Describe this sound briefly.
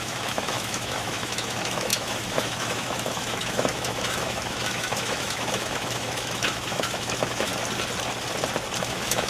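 Hailstones pelting a backyard deck and yellow metal patio furniture.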